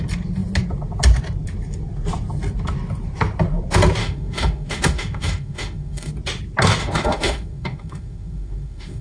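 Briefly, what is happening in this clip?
Irregular small clicks, taps and knocks of hands and a small screwdriver working on the plastic body of a DJI Mavic Air drone against a wooden tabletop, as screws come out and covers are worked loose. A few sharper knocks stand out along the way.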